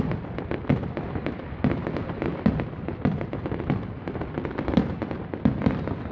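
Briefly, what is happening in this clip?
Fireworks display: aerial shells bursting one after another in a dense, uneven string of bangs that never lets up.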